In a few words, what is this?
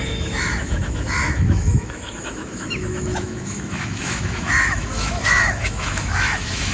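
bird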